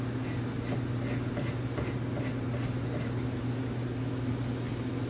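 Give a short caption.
Small, light clicks and ticks of wires and a soldering tool being handled against a hexacopter frame's circuit board, scattered through.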